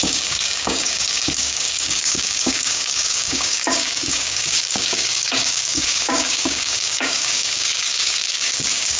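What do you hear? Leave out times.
Chopped onion sizzling in hot oil in a non-stick frying pan, with a wooden spatula stirring and knocking against the pan in many sharp clicks.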